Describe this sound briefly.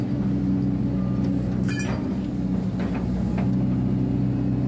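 Excavator's diesel engine and hydraulics running steadily under load while its shear attachment handles scrap metal, with a few short metal clanks scattered through.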